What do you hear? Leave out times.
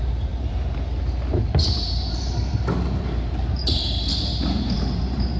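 A basketball thudding on a hardwood gym floor and being passed, with sneakers squeaking on the floor several times as players cut.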